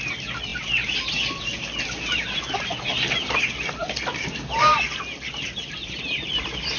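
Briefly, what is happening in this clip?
Poultry chattering: a continuous stream of high chirps and clucks.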